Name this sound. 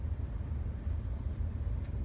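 vehicle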